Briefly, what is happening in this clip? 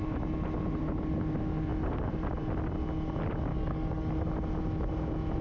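Boat's outboard motor throttling up from idle.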